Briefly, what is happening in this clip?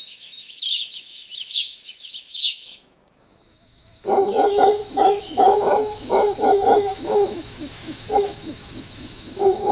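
A string of animal calls.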